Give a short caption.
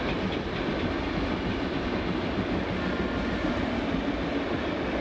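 Heritage steam train climbing a steep grade, carriage wheels clicking over the rail joints.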